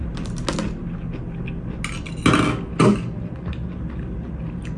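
Clinks and knocks of a drinks can and a metal straw being handled: a few light taps, then two louder clinks close together about two and a half and three seconds in.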